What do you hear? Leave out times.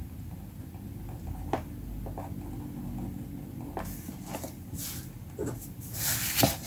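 Ballpoint pen writing on workbook paper, quiet scratches and light taps of the tip, over a low steady room hum.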